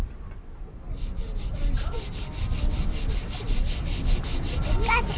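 Metal cooking pot being scoured by hand: a fast, even run of rasping scrubbing strokes, about six or seven a second, starting about a second in.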